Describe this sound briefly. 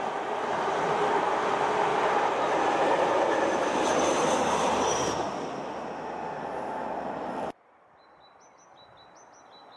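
A diesel test train hauled by HST power cars passing at speed: engine noise and the clatter of wheels on rail.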